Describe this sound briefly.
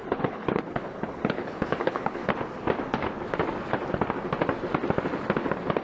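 Fireworks display: aerial shells launching and bursting in a continuous barrage of rapid cracks and bangs.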